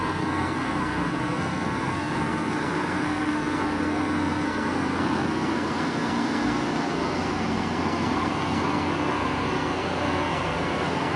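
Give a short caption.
Heavy diesel road-building machinery running steadily: a SANY motor grader pushing and levelling gravel, with a Sakai road roller working close behind. A constant engine drone with a steady hum, no breaks.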